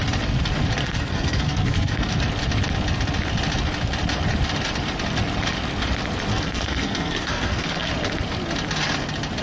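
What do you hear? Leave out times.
Electric bike rolling along a residential street: a steady low rumble of wind on the microphone and tyre noise, with scattered light ticks.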